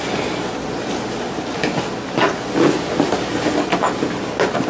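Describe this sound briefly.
Sparse handling noises: light clicks, taps and rustles.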